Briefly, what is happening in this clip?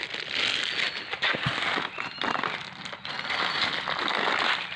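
Very young kittens mewing.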